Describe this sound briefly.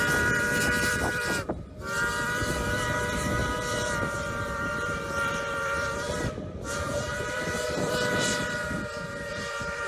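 Chime steam whistle of a passing steam locomotive sounding three long blasts with short breaks, several tones at once, over the rumble of the train.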